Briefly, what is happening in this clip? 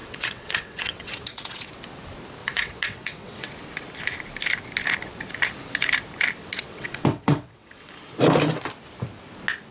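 Small screwdriver working the tiny casing screws out of a Flip Ultra camcorder: a run of light clicks and scrapes of metal on metal and plastic.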